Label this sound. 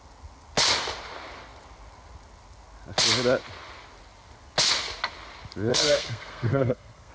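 rifle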